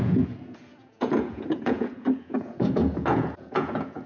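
Plastic water jug and its mounting bracket knocking and rattling against the metal cargo rack as the jug is fitted into place: a cluster of knocks at the start, then after a short pause a run of irregular knocks and rattles.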